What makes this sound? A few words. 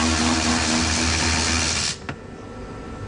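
power tool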